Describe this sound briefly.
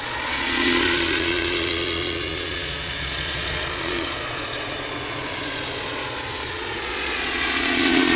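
Paramotor's small backpack engine and caged propeller droning as it flies overhead.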